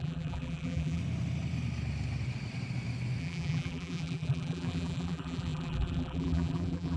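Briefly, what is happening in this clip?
Engine of a 1950s Buick four-door sedan running steadily at low revs as the car creeps forward, with the note deepening briefly a couple of times.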